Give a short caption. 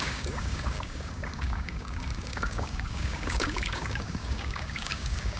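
Kayak paddle strokes in flood water.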